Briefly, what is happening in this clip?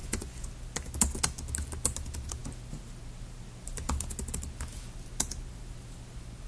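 Typing on a computer keyboard: quick runs of key clicks in three bursts with short pauses between them, over a steady low hum.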